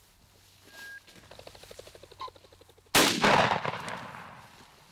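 A single shotgun blast about three seconds in, fired at a flushed game bird, echoing away over the next second and a half. Before it come a short high beep from a dog's beeper collar and a rapid fluttering rattle.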